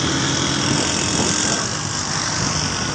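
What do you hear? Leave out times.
Small motorcycle engine running at a steady pace while riding.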